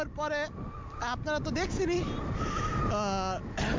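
Suzuki Gixxer SF motorcycle's single-cylinder engine running on the move, with road and wind noise, under a man talking.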